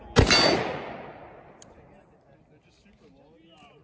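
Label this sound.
rifle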